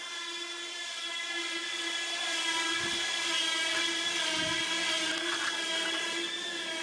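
A motor running with a steady, high whine and a hiss, typical of shop machinery.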